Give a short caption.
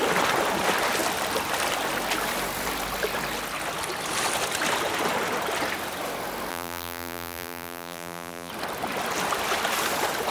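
Water lapping and trickling around a canoe.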